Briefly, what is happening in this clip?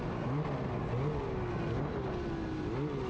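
Snowmobile engine being ridden through deep snow, its pitch rising and falling over and over as the throttle is worked.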